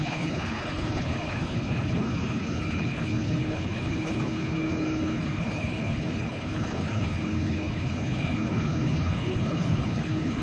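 CNC flatbed car-mat cutting machine running, a steady drone with faint whining tones that come and go.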